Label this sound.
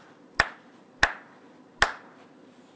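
hand claps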